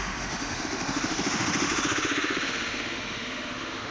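A motor vehicle's engine running with a fast, even knocking beat, swelling to a peak about halfway through and then fading as it goes by.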